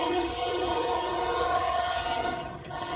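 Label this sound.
freight train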